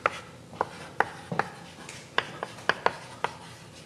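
Chalk writing on a blackboard: about ten sharp, irregularly spaced taps and short scrapes as a sentence is written out.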